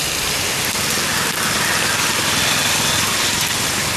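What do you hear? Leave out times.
Wood fire crackling under a stone slab, with a steady hiss from small fish sizzling on the hot stone and scattered sharp crackles.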